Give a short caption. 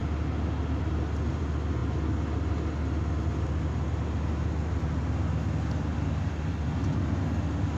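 Steady road noise inside a moving vehicle's cabin: tyre and engine drone, a deep rumble with a hiss above it.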